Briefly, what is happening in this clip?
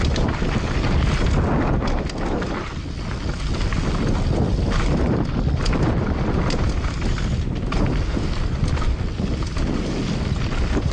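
Commencal mountain bike descending a trail at speed, tyres rumbling over dirt and rock with frequent knocks and rattles from the bike, and wind buffeting the helmet or chest-mounted camera's microphone.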